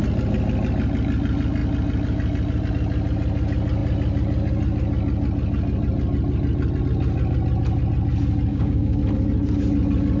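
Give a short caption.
Dodge Ram pickup engine running at idle with no muffler, a loud, deep, steady exhaust note.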